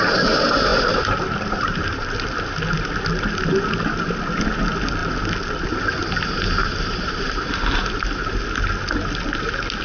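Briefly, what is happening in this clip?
Muffled underwater ambience heard through a camera's underwater housing.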